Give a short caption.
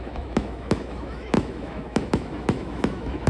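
Aerial fireworks bursting overhead.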